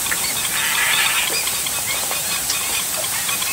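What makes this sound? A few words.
bird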